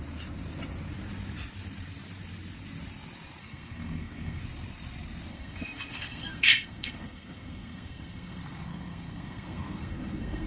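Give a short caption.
Gas welding torch flame running steadily with a low rumbling hiss while it melts a crack in an aluminium alloy wheel rim.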